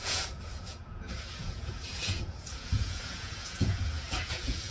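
A few soft footsteps on the shop floor, about a second apart in the second half, after a brief brushing hiss near the start.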